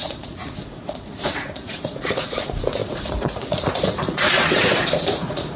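A puppy's claws clicking and scrabbling on a hard wood-look floor as it chases toys, with a sharp knock about three seconds in and a louder rough scuffle just after.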